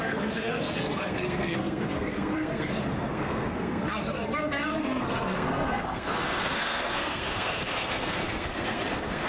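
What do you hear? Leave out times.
BAE Hawk T1 jet trainers flying past in formation.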